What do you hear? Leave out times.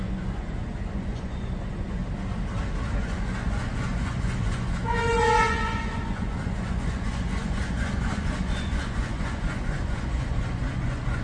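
Diesel locomotive engine running with a steady low rumble, heard from the coach coupled right behind it.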